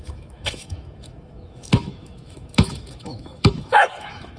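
A series of sharp slaps or knocks at a steady pace of about one a second, then a longer, rougher burst a little before the end.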